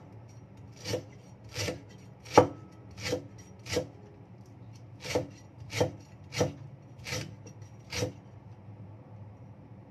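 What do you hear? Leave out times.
Knife chopping lemongrass stalks on a thick wooden chopping board: a dozen or so separate, unhurried chops.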